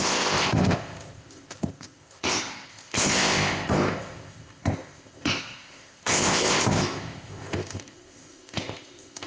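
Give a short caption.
A hammer strikes a flat steel disc resting on a new leather-and-rubber rear axle seal, driving the seal into a Massey Ferguson 135 axle housing. About a dozen sharp metallic blows are heard, each ringing out briefly, in short runs with brief pauses between.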